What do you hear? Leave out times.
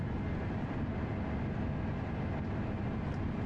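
Scania L94UB bus's diesel engine running at a steady cruise, heard from inside the passenger saloon over a loud rumble of road and wind noise.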